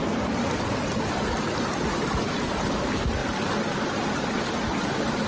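Shallow forest creek running over rocks and small cascades: a steady, even rush of water.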